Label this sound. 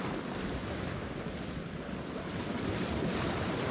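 waves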